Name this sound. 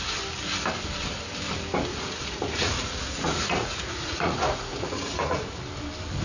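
stirring pot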